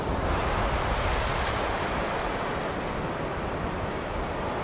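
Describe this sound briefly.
Ocean surf washing on the beach and wind on the microphone, a steady rush of noise.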